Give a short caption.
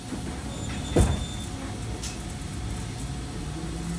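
Inside a Wakayama Electric Railway Tama train as it moves off.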